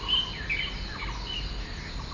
Shuangxi Park, Taipei - Early in the morning
The park early in the morning, Sony PCM D50 + Soundman OKM II